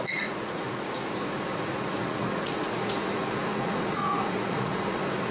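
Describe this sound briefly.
Steady electrical hum from an induction cooktop with the faint sizzle of bread-potato balls frying in oil on low heat.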